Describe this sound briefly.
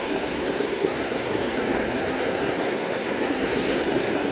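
Shallow river running over stones in a riffle: a steady, even rush of water.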